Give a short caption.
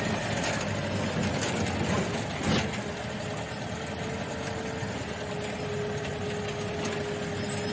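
Vintage Land Rover's engine running steadily, heard from inside the vehicle as it drives.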